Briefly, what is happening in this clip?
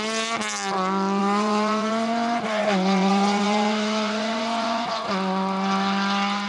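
Rally car engine at full throttle, revving hard and dropping back with each gear change.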